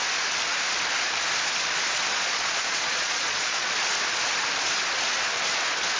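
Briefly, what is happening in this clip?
Large audience applauding, a dense, steady clapping.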